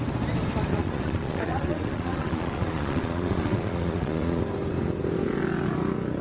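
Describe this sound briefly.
Many motorcycle engines running together in a large stopped group, at a steady loud level, with people talking among them.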